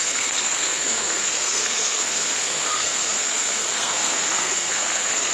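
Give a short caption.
Steady, high-pitched drone of insects in the forest.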